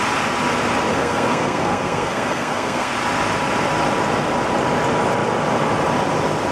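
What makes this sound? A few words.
motorcycle engine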